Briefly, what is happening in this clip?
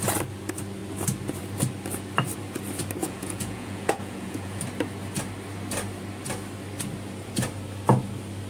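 Irregular light clinks and taps of a metal spoon against a plastic bowl and containers as spice powders are spooned in for a masala mix, over a steady low hum.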